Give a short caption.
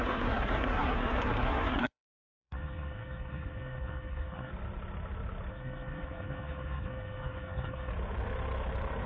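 1942 Fordson Model N's 4.4-litre four-cylinder petrol/TVO engine running steadily, heard up close.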